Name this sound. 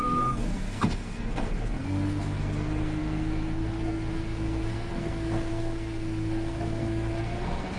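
backhoe loader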